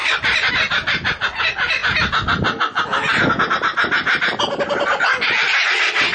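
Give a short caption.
Two laughing kookaburras calling together in their cackling laugh.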